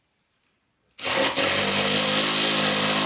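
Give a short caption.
Cordless drill working into a wooden window frame.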